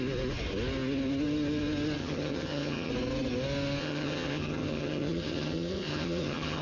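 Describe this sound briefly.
Suzuki RM250 two-stroke dirt bike engine being ridden hard, its pitch climbing and dropping over and over as the throttle is worked and gears change.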